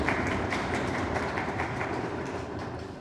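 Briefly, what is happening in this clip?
Audience applauding.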